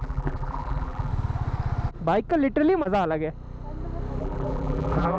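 Honda CB300F single-cylinder engine running under way, with wind noise, pulling steadily for about two seconds. Its note then falls gently as the throttle eases.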